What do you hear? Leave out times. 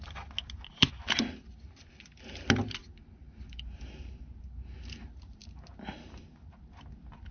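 Small metal connector pins and a plastic wiring connector being handled by hand.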